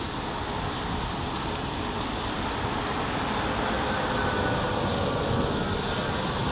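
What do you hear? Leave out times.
Street traffic: a steady mix of vehicle engines and tyre noise from the road through the intersection.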